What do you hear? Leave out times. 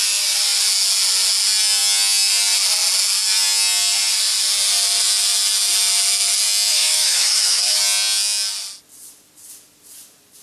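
Corded electric hair clippers buzzing steadily as they shave hair off a head.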